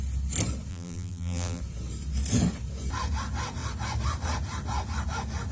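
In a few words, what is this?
hacksaw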